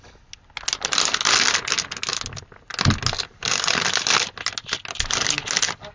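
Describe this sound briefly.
Clear plastic cone-shaped snack bag of popcorn being pulled open and handled: a few light clicks.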